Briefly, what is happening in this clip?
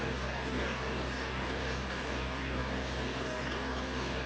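Yanmar compact tractor's diesel engine running steadily under way, towing an antique wheel hay rake.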